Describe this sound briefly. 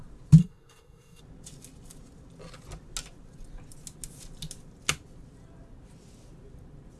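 Trading cards and their plastic holders handled on a table while a pack is opened and sorted.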